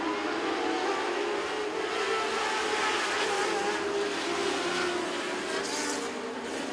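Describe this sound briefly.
A pack of Mod Lite dirt-track modified race cars at racing speed, several engines revving together and rising and falling in pitch as they go around the oval.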